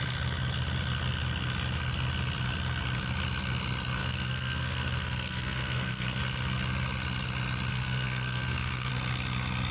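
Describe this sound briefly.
Antique farm tractor engine running steadily.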